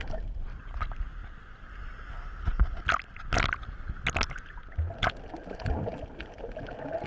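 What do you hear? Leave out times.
Water gurgling and sloshing around a camera held underwater, heard muffled through its waterproof case.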